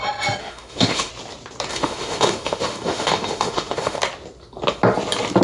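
Clear plastic bag crinkling and rustling as it is picked up and handled, with a few sharp clicks near the end as it is set back down.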